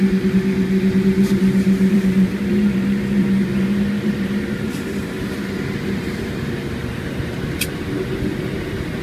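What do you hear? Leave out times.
Cabin noise of a Boeing 787 Dreamliner taxiing, heard from a window seat: a steady low hum and rumble.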